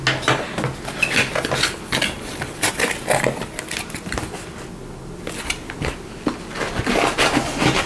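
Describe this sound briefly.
Packaging being opened by hand: clicks and scraping as tape is cut with a craft knife.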